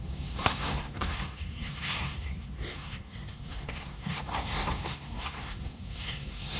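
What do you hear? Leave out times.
Irregular rustling and shuffling of a blanket or sleeping bag and tent fabric as someone moves about and lies down in a small tent, with scattered soft clicks.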